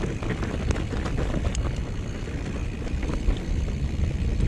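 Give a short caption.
Mountain bike riding down a grassy singletrack: a steady low rumble of tyres and air on the action camera's microphone, with frequent small clicks and rattles from the bike.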